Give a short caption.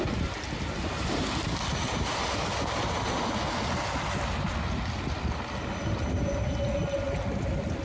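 A 71-407-01 tram running at low speed close by.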